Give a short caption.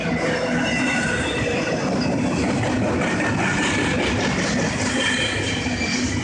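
Double-stack intermodal well cars rolling past at speed: the steady noise of steel wheels on the rails, with faint high squealing tones coming and going.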